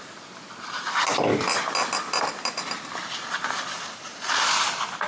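Hands tying off the sewing thread on a hand-sewn notebook: faint handling sounds, with a soft thump about a second in, a few small clicks after it, and a short rustle near the end.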